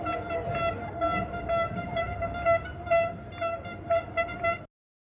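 A horn sounding a single pitched note in many short, uneven blasts over street noise, cut off suddenly about four and a half seconds in.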